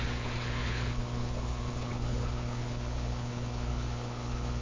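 Steady electrical mains hum with a faint hiss underneath, with a short stretch of slightly louder hiss in the first second.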